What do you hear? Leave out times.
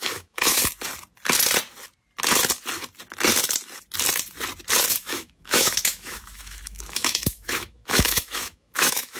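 Hands stretching and pressing clear slime in a bowl: a run of short crackling, tearing pops with brief silent gaps between them.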